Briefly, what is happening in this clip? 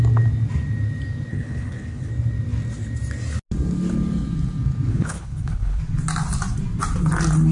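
Light plastic knocks and scrapes as a kitten bats a plastic cup-like cap across cardboard and a tiled floor.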